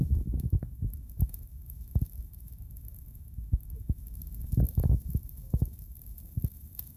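Gasoline-soaked doll burning in large flames: an uneven low rumbling flutter broken by sharp thumps, heaviest at the start and again about five seconds in.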